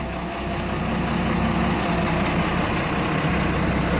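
A fishing boat's engine running steadily while trolling, a low drone, under a broad rushing noise of wind and water.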